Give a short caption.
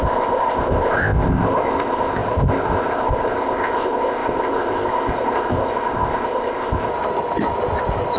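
2019 RadMini Step-Thru electric fat-tire bike cruising at about 20 mph: its geared hub motor gives a steady whine over road and wind noise.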